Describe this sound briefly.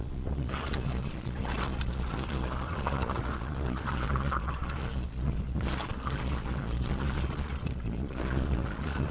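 Wind buffeting a mountain bike rider's action camera at speed, with frequent knocks and rattles from the bike on rough ground.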